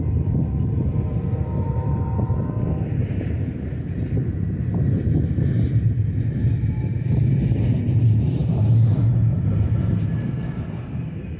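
Union Pacific double-stack intermodal well cars rolling past on the rails: a steady, loud rumble of steel wheels, with thin high squealing tones in the first three seconds.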